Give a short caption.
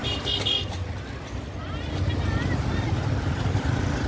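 Busy city road traffic heard from a moving vehicle: a steady engine and road rumble.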